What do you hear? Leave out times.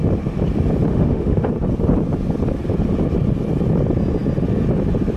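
Steady rumble of wind buffeting the microphone, mixed with the noise of a moving vehicle on the road.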